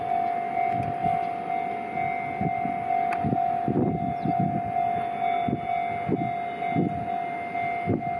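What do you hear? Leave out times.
A steady high warning tone sounds without a break over an uneven low rumble as a DD51 diesel-hydraulic locomotive hauling a freight train approaches.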